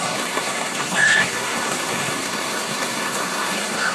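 Pool-deck water jets spraying steadily, splashing down onto the wet deck and pool edge. About a second in, a brief high-pitched voice cry rises over the spray.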